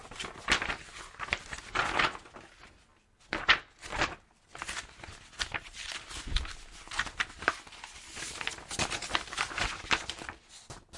FX Paper moving but not folding
moving leaflets of paper around... pretend to write something on them too for some shi shi shi.